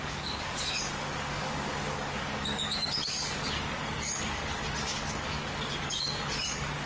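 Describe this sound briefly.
Songbirds singing hidden in the trees, many short chirps and whistles coming one after another, over a steady hiss of rain on the foliage.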